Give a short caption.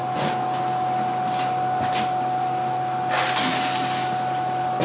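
Plastic dustpan and hand brush being handled in short spells of brushing and scraping, with one sharp tap.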